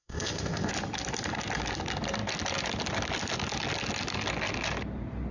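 Ice cubes clicking and rattling against a drinking glass as an iced latte is stirred with a straw: a rapid, dense run of clicks that starts a moment in and stops near the end.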